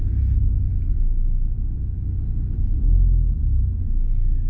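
Steady low rumble of a Fiat motorhome's engine running, heard from inside the cab as it manoeuvres slowly.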